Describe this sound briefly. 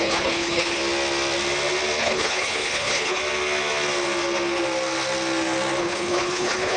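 A naturally aspirated two-wheel-drive pulling truck's engine runs loud at high revs under load while pulling the weight sled, its pitch wavering up and down.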